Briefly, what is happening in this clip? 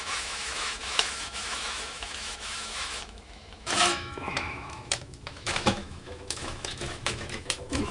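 A cloth rag rubbing oil into a cast iron pan on a steel wood-stove top, a continuous scrubbing sound: the pan is being seasoned after the rust was burned off in the fire.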